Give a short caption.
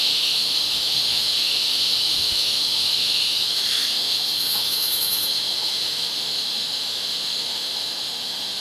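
Rainforest insect chorus: a steady high, shrill drone of many insects, with a few brief higher chirps and clicks over it.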